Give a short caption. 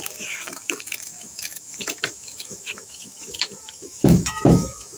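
A tabby kitten crunching a crisp biscuit: many quick, sharp crackles and clicks.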